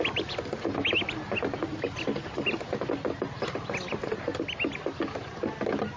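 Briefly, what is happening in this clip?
A group of ducklings feeding from a hard plastic tray: rapid tapping and clicking of their bills against the plastic as they peck up food, with short peeps here and there.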